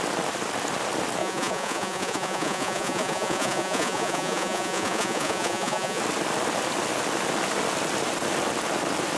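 Heavy rain falling steadily on a tarp and the grass around it, with runoff pouring from the tarp's corner into a nearly full 5-gallon plastic bucket.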